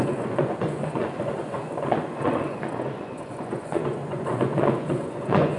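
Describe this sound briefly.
Many distant fireworks going off together: a continuous rumble of overlapping bangs and crackling.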